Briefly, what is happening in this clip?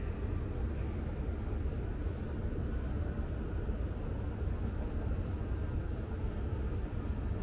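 Steady low rumble of background ambience, with no clear separate events.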